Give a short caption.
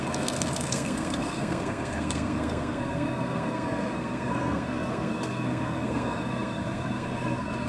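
Hot scalding water poured again and again from a metal pan over a hog's carcass in a barrel, splashing and running back into the water in the drum. The steady splashing goes on throughout.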